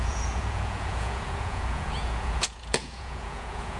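A homemade hickory snake bow of about 35 lb draw is shot, a little past halfway through: a sharp snap of the string on release, then the arrow strikes about a third of a second later. Before the shot there is a steady low background rumble, and it is quieter afterwards.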